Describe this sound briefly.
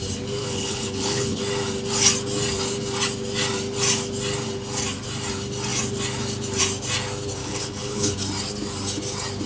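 A chef's knife drawn back and forth across a wet polishing whetstone.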